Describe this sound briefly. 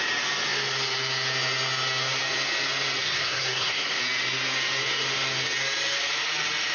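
Corded angle grinder with a cut-off disc cutting through a car's sheet-steel floor pan. It runs steadily, its whine sagging and recovering several times as the disc bites into the metal.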